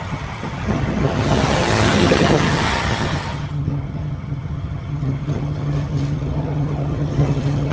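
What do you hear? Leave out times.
A Fukui Railway F2000 'Fukuram Liner' tram rolling past close by on ballasted track, its wheels clicking over the rail joints.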